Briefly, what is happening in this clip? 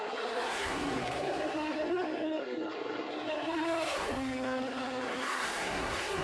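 Historic racing touring cars accelerating hard down the straight past the pit wall, one after another. Their engines climb in pitch and drop back at each upshift, several times over, as each car comes past.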